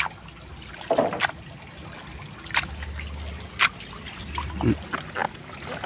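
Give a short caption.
Water trickling and splashing through a perforated plastic basket of giant gourami fry dipped in a tub of water, with many sharp little taps and splashes throughout.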